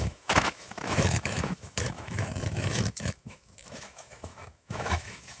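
Hand-cranked ice auger boring through lake ice, its blades scraping and crunching in uneven strokes.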